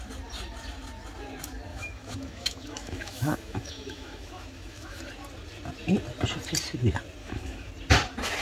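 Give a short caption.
Pen-style craft knife scoring and cutting thin paper in short scratchy strokes, with scattered sharp clicks.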